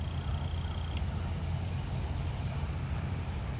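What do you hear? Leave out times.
Woodland ambience.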